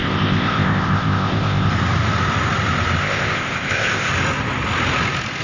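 Road traffic of cars and motor tricycles passing, a steady mix of engine and tyre noise, with a thin high tone coming and going from about half a second in.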